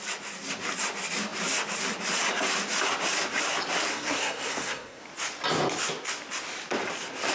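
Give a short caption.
Detailing clay rubbed back and forth in straight strokes over wet car paint lubricated with quick-detailer spray, a repeated rasping scrape. The gritty drag comes from bonded tar spots and deposits still stuck in the paint that the clay is pulling out.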